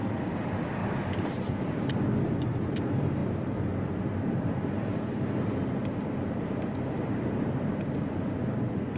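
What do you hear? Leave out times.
Abarth 500e electric hatchback on the move: a steady rumble of road and tyre noise.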